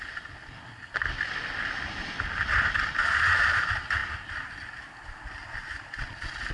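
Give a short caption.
Wind rushing over an action camera's microphone and snow scraping under a rider sliding down a groomed slope.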